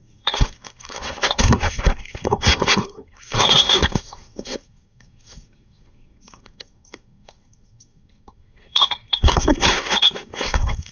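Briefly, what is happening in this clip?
Handling noise from a phone being moved about by hand: irregular rustles, scrapes and knocks on the microphone in bursts, with quiet gaps between.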